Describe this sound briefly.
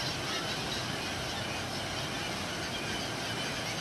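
Dense chorus of many gulls calling over one another, high-pitched and unbroken, over the steady rush of churning water.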